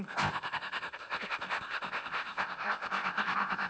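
A man imitating a dog with rapid, steady panting, many quick breaths in a row.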